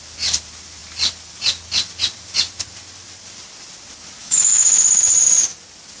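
Thread being wrapped and pulled tight to bind feathers onto a wooden dart shaft: a run of soft, short rustles, then a high, thin squeal lasting about a second, and a sharp click at the end.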